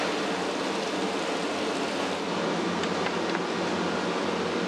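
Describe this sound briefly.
Steady rushing noise of a gas wok burner, with mud crabs sizzling in the wok and a few light clicks.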